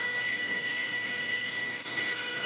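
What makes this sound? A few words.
servo motor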